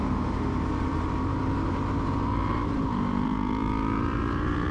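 Motorcycle engine accelerating as the bike rides, its pitch climbing, dropping briefly about two and a half seconds in at a gear change, then climbing again, with steady road and wind noise.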